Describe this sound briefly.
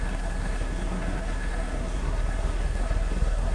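Helicopter running steadily, heard from aboard: a steady low throb with several steady whining tones above it.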